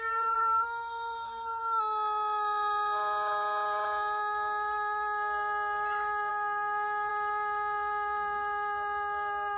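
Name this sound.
rooster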